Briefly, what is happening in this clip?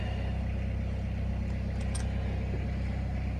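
A steady low hum throughout.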